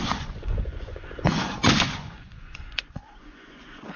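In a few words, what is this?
shotgun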